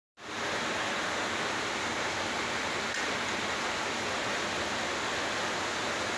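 Steady, even hiss from a Polytron CRT television's sound, with one short click about two and a half seconds in.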